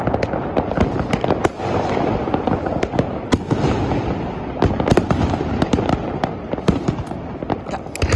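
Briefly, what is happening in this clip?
Firecrackers going off: a continuous crackle of small bangs, with louder sharp cracks scattered irregularly through it.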